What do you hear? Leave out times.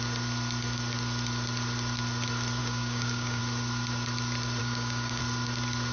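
Vibratory bowl feeder running: a steady low hum from its drive.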